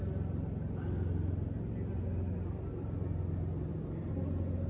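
Snack frying line machinery running with a steady low hum.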